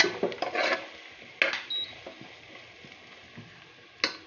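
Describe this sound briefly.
Spoon stirring food in a metal cooking pot, a run of clinks and scraping knocks against the pot, with light sizzling.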